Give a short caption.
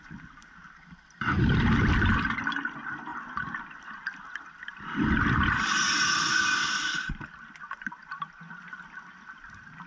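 Scuba diver breathing through a regulator underwater.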